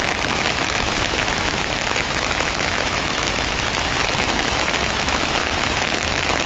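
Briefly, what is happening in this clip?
Steady rain falling on open water and wet paving: a dense, even patter of drops.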